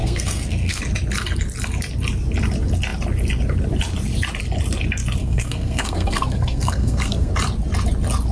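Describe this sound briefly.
Golden retriever chewing a large piece of steak: continuous wet smacking and chewing with many irregular short clicks, over a steady low hum.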